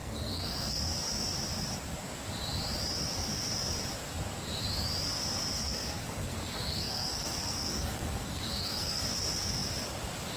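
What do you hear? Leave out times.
An insect calling in a steady rhythm.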